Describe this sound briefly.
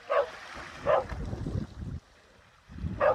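A dog barking.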